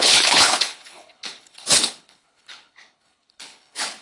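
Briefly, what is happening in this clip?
Two dogs, a small terrier-type dog and a large poodle-type dog, wrestling.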